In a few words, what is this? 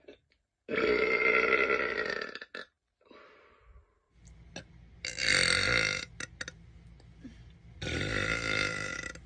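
burp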